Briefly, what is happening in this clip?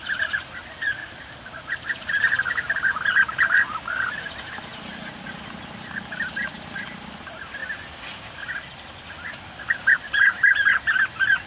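European bee-eaters calling: repeated bursts of rapid, trilled calls that come and go, several birds together at times.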